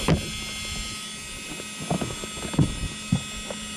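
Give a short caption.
Handling of a hard plastic equipment case: scattered sharp clicks and knocks as its latches are undone and the lid is opened, over a steady low hum.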